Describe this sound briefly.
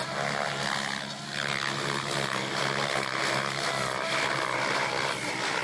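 SAB Goblin 700 radio-controlled helicopter flying 3D aerobatics: the main rotor blades whoosh and the drive whines, the pitch sweeping up and down as it flips and manoeuvres.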